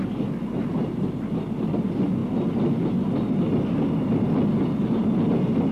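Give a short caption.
Coal hopper wagons rolling past close by, a steady rumble with many clicks from the wheels and rail joints. After a brief break, a South Maitland Railways 10 class 2-8-2 steam tank engine is working a coal train.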